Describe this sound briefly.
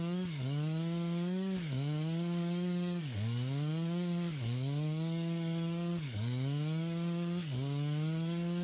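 Two-stroke chainsaw cutting wood under load.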